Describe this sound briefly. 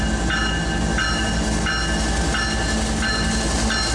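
CSX diesel locomotives leading an empty coal train in street running, their engines rumbling and growing louder as they draw near.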